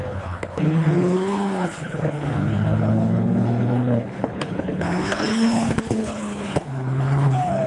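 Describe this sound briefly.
Ford Fiesta ST hatchbacks accelerating hard, the engine note climbing in pitch and dropping back at each gear change, several runs in a row.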